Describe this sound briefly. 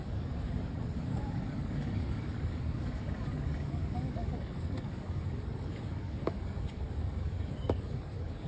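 Steady rumble of street traffic with voices in the background.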